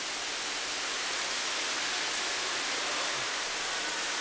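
Indoor fountain running: water jets splashing into the basin, a steady rush of falling water.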